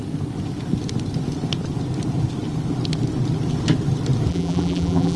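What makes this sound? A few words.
film noise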